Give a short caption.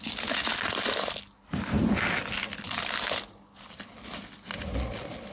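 Gritty potting mix of clay pebbles and gravel crunching and rustling as fingers press and work it around a cactus, in several irregular bursts of crackling.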